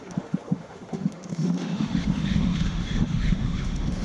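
Steady rush of river water with wind buffeting the microphone, and a few light clicks about half a second in.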